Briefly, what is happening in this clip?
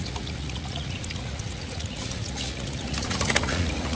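Steady rushing noise, strongest low down, with a few sharp clicks as small plastic toy construction vehicles are turned over in the hands.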